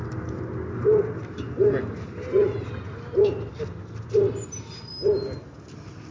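A bird cooing: a series of about six short, low notes, evenly spaced a little under a second apart.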